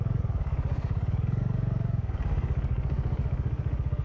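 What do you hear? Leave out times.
Motorcycle engine running on the move, a steady low rumble that swells and dips.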